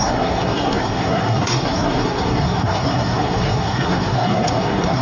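Chicken afritada in tomato sauce simmering steadily in an open pot, with one sharp click about one and a half seconds in.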